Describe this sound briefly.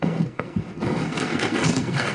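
A knife blade slitting the packing tape along a cardboard box's seam, with irregular scraping and rubbing of the cardboard.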